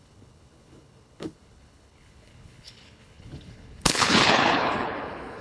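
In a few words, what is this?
shotgun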